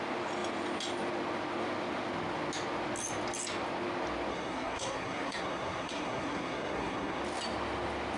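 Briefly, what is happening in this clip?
A wrench and bolts clinking against a steel turbo mounting bracket as it is bolted to the engine block: about eight short, sharp metallic clinks at irregular intervals, over a steady low hum.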